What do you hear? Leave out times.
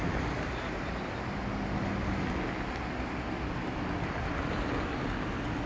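Steady rushing noise of a river's rapids, mixed with road traffic and a low engine hum.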